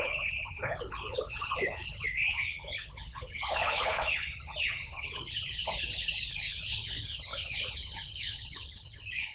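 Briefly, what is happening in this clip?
Birds chirping and calling throughout.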